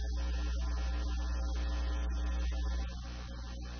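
Steady electrical mains hum, a low buzz with many evenly spaced overtones and a thin high whine above it, dropping somewhat in level about three seconds in.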